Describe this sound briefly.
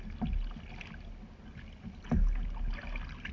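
Kayak paddling: paddle blades dipping, splashing and dripping in calm water, with a few sharp knocks spread through and a low rumble from wind on the microphone.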